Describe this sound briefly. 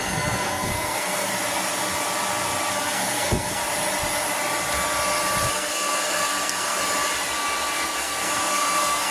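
Handheld hair dryer blowing steadily on a wet dog's coat.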